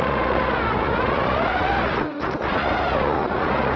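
Racing quadcopter's four EMAX RS2205 brushless motors and propellers whining, the pitch rising and falling as the throttle changes. A little past halfway the throttle is cut for a moment and the whine drops away, then it powers back up.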